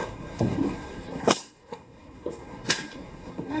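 Knee-hockey play: two sharp clacks, a mini hockey stick striking the small plastic ball or the ball hitting the net frame, about one and a half seconds in and again about three seconds in, with softer knocks between.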